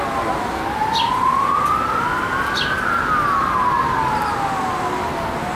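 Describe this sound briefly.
An emergency-vehicle siren wailing.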